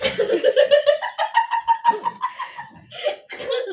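A person laughing in repeated bursts, the pitch rising and holding high a little over a second in.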